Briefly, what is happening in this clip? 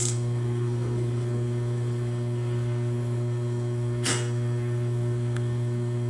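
Steady electrical hum, a low drone with a couple of fainter steady tones above it, as of a running motor.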